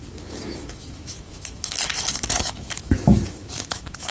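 Foil wrapper of a hockey card pack crinkling and tearing in the hands, in a few short rustling bursts after a quiet first second and a half.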